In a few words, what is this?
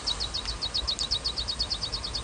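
animal trill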